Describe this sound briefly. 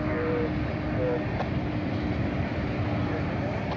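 Freight cars rolling past at speed with a steady rumble.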